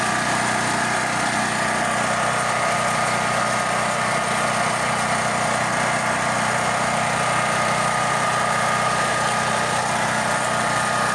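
Firman H07552 generator's engine running steadily on natural gas through a conversion kit's regulator, at an even, unchanging speed after the gas flow screw has been set.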